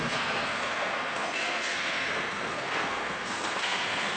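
Ice hockey in play: a steady scrape of skate blades on the ice, with a few sharp clicks of sticks and puck and some voices in the rink.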